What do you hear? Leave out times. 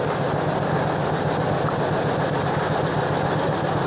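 Motorcycle engine idling steadily, with an even, fast low pulsing.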